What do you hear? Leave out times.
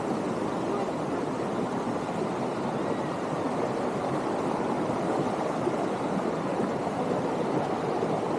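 River water flowing, a steady rushing wash with no break.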